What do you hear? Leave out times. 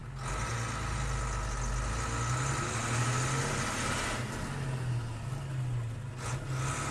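Six-cylinder diesel engine of a 1984 Bedford 10-ton truck running steadily, heard from inside the cab, its low drone wavering slightly in pitch. Cab hiss and rattle come and go over it.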